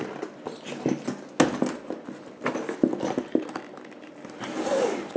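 Louis Vuitton Keepall 55 monogram canvas bag being handled and turned over: rustling of the coated canvas and leather with scattered sharp clicks and knocks, the loudest about one and a half seconds in, and a louder rustle near the end.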